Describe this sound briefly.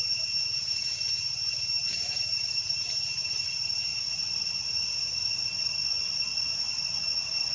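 Forest ambience.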